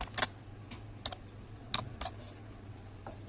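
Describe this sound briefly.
Typing on a computer keyboard.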